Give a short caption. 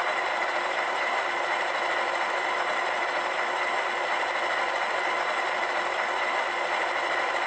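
LokSound 5 sound decoder in an HO-scale model EMD E9 locomotive playing a steady diesel idle through the model's small speaker, thin and without deep bass.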